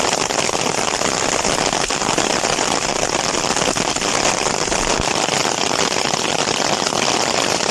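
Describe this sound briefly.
Steady rain falling, an even hiss throughout.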